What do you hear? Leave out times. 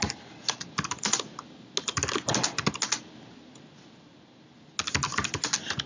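Typing on a computer keyboard in quick bursts of keystrokes.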